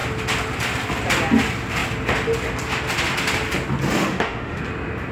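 Puppies scuffling in play: claws clicking and scratching on a tiled floor and sheets of newspaper rustling, in an irregular patter that dies down about four seconds in.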